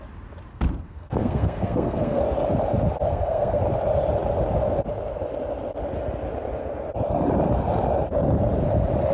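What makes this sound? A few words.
skateboard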